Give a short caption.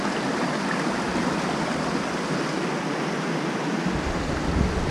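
Creek water rushing steadily over rocks. A low rumble comes and goes underneath it.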